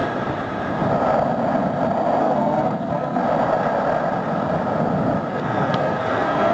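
Steady rush of wind over a helmet-mounted camera during a skydive, swelling and easing.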